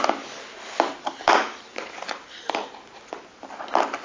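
Plastic stacking-pyramid rings knocking and clattering on a floor as they are handled and dropped: several short knocks, the loudest about one and a half seconds in.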